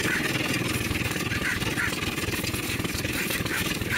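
A motor running steadily in the background, a low even rumble.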